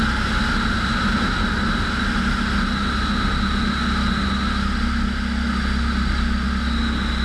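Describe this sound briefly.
Bautek Skycruiser microlight trike's engine and pusher propeller running steadily in level flight, a continuous drone mixed with rushing air.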